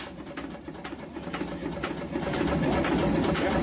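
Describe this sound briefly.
A 1915 Majestic 5 hp single-cylinder hit-and-miss engine runs with regular sharp exhaust pops. It fires hard a few times.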